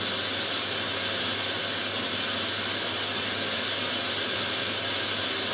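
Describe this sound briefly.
Hoover Dynamic Next washing machine filling with water for its last rinse.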